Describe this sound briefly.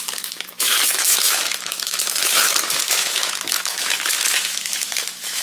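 Plastic instant onigiri pouch crinkling as it is sealed and shaken hard by hand to mix the dried rice with hot water. The crinkling comes in several long bursts separated by short pauses.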